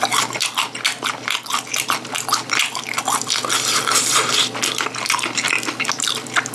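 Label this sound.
eating chicken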